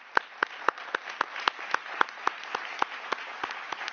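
Audience applauding, with one person clapping close to the microphone: sharp, steady claps about four a second over the crowd's even patter.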